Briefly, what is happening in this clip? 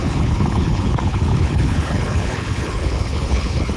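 Wind buffeting the microphone over small waves breaking and washing up the sand.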